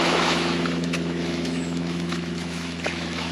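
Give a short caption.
Motorboat's outboard motor running steadily.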